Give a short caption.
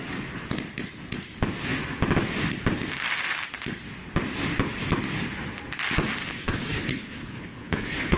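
Aerial fireworks going off in a fast, unbroken barrage of bangs and crackling bursts.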